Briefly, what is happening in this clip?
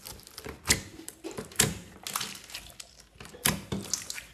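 Clear glitter slime squeezed, pressed and stretched by hand, giving off rapid irregular clicks, pops and crackles.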